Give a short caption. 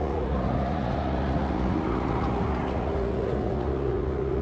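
Gas chainsaw engine running and cutting wood, its pitch wavering up and down as the chain bites and frees.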